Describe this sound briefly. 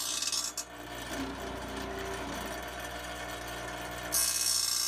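Electric grinding wheel of a Belsaw 10452 saw sharpener running steadily.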